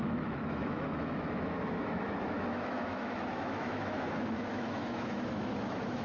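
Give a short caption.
A full field of IMCA Hobby Stock race cars running hard together in a pack on a dirt oval, a loud, steady mass of engine noise.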